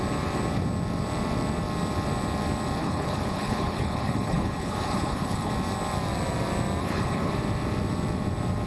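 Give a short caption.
DJI Phantom FC40 quadcopter's four motors and 9-inch propellers whining loudly in flight, heard close up from the camera mounted on the drone.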